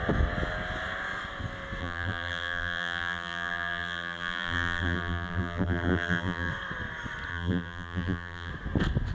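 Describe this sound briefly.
Yamaha Enticer 400 snowmobile engine coming closer through deep snow.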